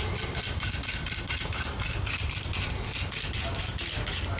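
Electrical tape being pulled off the roll and wrapped tightly around the end of a stainless-braided 10AN hose, a run of faint crackling ticks.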